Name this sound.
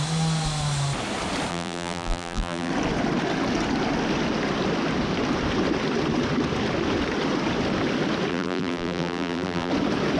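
river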